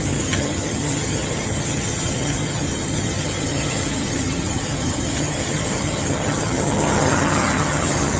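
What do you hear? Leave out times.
A fire hose spraying water onto a burnt-out car, a steady hiss of spray and steam.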